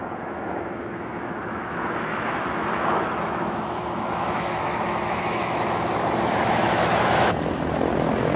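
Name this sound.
propeller aircraft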